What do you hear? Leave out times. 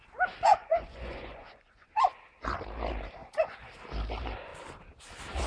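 Laika hunting dogs worrying a downed game animal in snow. Several short, high yelps and whines are heard, with rustling and scuffling as the dogs tug and bite.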